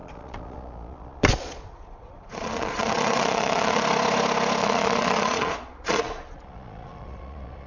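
Cordless impact driver driving a long screw through a door jamb into the wall framing, running steadily for about three seconds with a fast hammering rattle. A sharp knock comes about one and a half seconds in, and a short burst follows the run.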